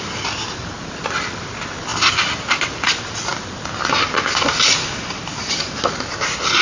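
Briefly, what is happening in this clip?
Glossy pages of a photobook being turned and handled by hand.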